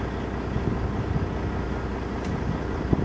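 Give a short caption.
Large wheel loader's diesel engine idling steadily.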